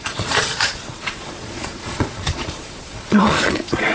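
A faint breathy exhale about half a second in, a few soft light taps, and a short murmured vocal sound near the end, from a woman working quietly.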